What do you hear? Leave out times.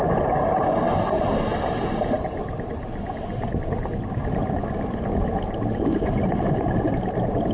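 Scuba diver breathing through a regulator underwater: three slow breaths, each a swelling rush of exhaled bubbles with a short hiss from the regulator.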